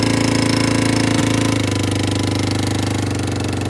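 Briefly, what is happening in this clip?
Yamaha Timberwolf ATV's single-cylinder four-stroke engine running steadily under load while towing an SUV on a strap.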